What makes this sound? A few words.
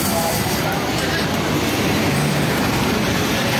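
traffic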